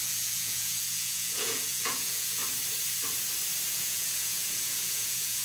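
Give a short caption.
A steady hiss over a low machine hum, broken by scattered short clicks and clanks, the sound of tyres being changed in a shop.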